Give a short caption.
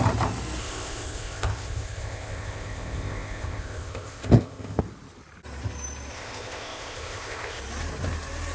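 Side-loading garbage trucks' diesel engines running while the automated lifting arm raises and empties wheelie bins, with whining hydraulics and scattered clunks from the arm and bin.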